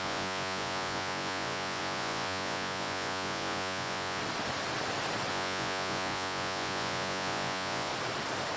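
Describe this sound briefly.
Waterfall cascading down a series of rock ledges: a steady, even rush of falling and splashing water.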